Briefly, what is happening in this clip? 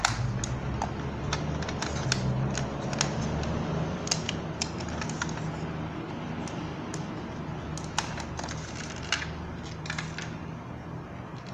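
Hard plastic clicking, tapping and snapping as a ThunderCats ThunderRacer toy vehicle is handled, its clear canopy and parts moved and fitted. The clicks come irregularly, some in quick clusters.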